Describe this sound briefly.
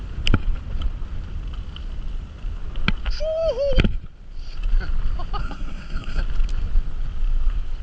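Mountain bike ridden fast down a rough dirt singletrack: steady rumble of wind and trail noise on the camera.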